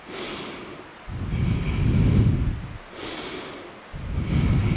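A person breathing slowly and steadily close to a headset microphone: breaths alternate between quieter, hissier ones and louder, lower, rushing ones, with two of the louder ones, each about a second and a half long.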